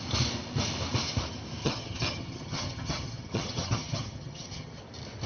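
Wheels of the last gondola wagons of a freight train clicking and knocking over rail joints as the tail of the train passes and draws away, the clatter fading toward the end.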